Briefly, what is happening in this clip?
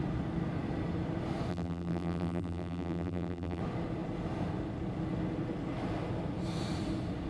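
Freight train of autorack cars rolling past with a steady rumble of wheels on rail.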